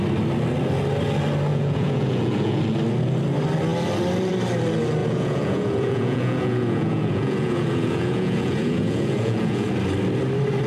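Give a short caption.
Engines of several compact demolition derby cars running at once, revving up and down in overlapping waves.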